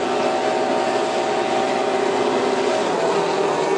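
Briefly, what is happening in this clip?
Pack of Formula 1 cars, 1.6-litre V6 turbo-hybrids, running past at high revs.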